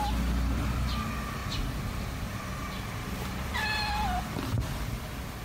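Ginger tabby kitten meowing in a pleading way, as if asking for something out of reach to be taken down for it. One falling meow trails off at the very start, a faint short one follows about a second in, and a clearer falling meow comes about four seconds in. Two soft thumps follow near the end.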